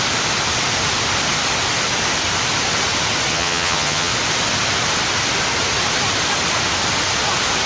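River rapids and small waterfalls pouring over rock ledges: a steady, even rush of whitewater, mostly a high hiss.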